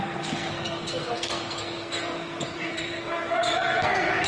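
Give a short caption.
Basketball dribbling on a hardwood court during a game, with players' voices echoing in a large gym and a steady hum running underneath.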